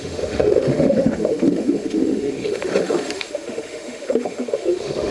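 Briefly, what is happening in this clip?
Scuba regulator breathing heard underwater.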